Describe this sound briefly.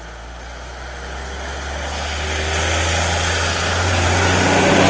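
A motor vehicle driving past.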